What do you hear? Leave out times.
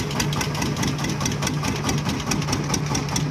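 Fishing boat's engine running steadily with a fast, even beat.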